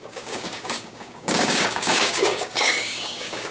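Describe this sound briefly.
Pet guinea pigs scampering and popcorning around a fleece-lined pen: a rustling scuffle of movement.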